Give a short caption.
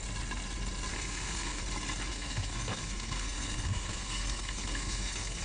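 Frozen pelmeni frying in oil in a frying pan under a glass lid.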